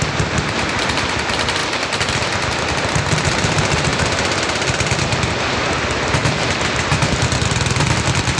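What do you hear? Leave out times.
Many machine guns firing together in a dense, unbroken barrage of rapid overlapping shots, with a few louder bangs standing out.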